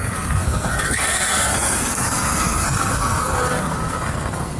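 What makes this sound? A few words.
RC car motor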